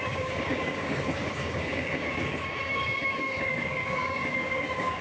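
Electric multiple-unit (EMU) local train running past and across a steel bridge: a steady rumble of wheels on the rails, with a steady high whine over it.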